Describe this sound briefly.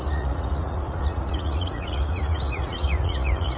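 Outdoor garden ambience: insects trill steadily and high, over a steady low rumble.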